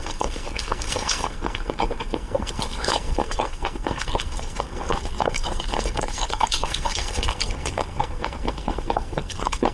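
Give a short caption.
A person eating close to a clip-on microphone: many crisp bites and crunches with chewing, in quick irregular clicks throughout.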